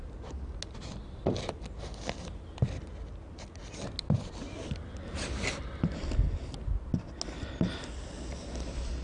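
Small covering iron sliding over laminating film on an EPP foam wing, ironing down the overlapping film: quiet rubbing with about eight irregular sharp ticks.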